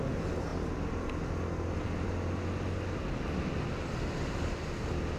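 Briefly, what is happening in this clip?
Yamaha Sniper 155 single-cylinder motorcycle engine running steadily at riding speed, with wind rushing over the helmet-mounted microphone.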